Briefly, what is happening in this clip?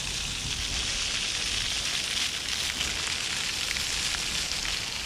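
Steady rushing noise of riding a bicycle: wind on the action-camera microphone and tyres rolling over paving slabs.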